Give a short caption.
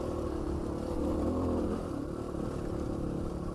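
Suzuki DR350 single-cylinder four-stroke trail bike engine running under light throttle while riding.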